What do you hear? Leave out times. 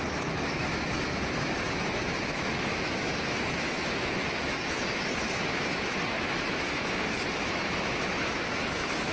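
Steady, even rushing noise with no distinct events, like flowing water or wind outdoors.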